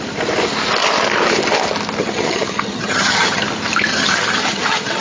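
Water sloshing and splashing as a plastic gold pan is dipped and tilted in a tub of water, washing the light sediment out over its lip so the heavy gold settles in the bottom. Two louder splashes come about a half and one and a half seconds in.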